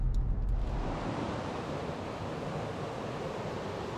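Low car-cabin road rumble for about the first second, then a rocky mountain stream rushing steadily over rocks and a small cascade.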